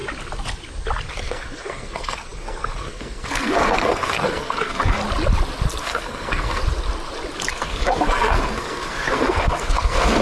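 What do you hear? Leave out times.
Kayak paddle strokes in river water.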